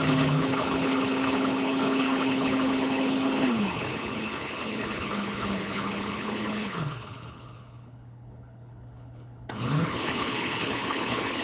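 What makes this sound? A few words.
blender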